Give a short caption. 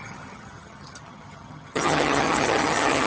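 Moderate background noise.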